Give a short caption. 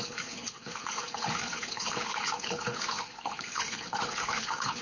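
Pandan juice poured from a glass jug into a steel bowl of thin rice-flour batter while a hand squeezes and swishes through it: irregular wet sloshing, squelching and splashing.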